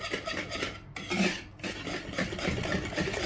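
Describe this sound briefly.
Wire whisk beating banana cake batter in a wooden bowl.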